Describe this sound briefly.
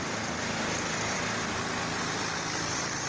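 Asphalt paver's diesel engine running close by, a steady, loud mechanical drone with no breaks.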